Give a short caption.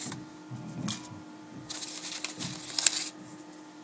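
Small paper slips rustling and crinkling in bursts as a hand handles and stirs them in a glass bowl, with light clicks among the rustling.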